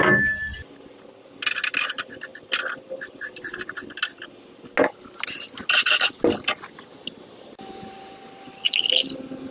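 A small glass beaker set down on a hot plate with a sharp clink that rings briefly. Scattered clinks, taps and rattles of glassware being handled follow, with two sharper knocks about four and a half and six seconds in.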